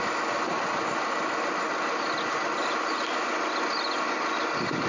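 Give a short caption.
A vehicle engine idling steadily.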